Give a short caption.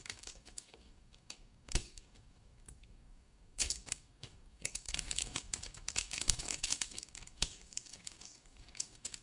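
Glossy plastic wrapper of a LOL Surprise toy ball crinkling and tearing as it is peeled off by hand, with irregular sharp clicks and crackles.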